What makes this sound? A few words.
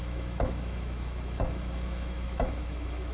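ticking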